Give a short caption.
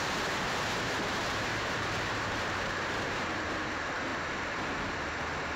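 Onboard sound of a Suzuki Swift cup race car at speed: a dense, overloaded rush of wind and road noise with the engine note underneath, rising several times as it pulls through the gears.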